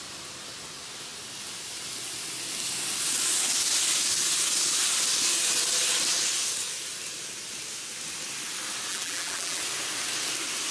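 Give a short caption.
N-gauge model trains running on canted model track.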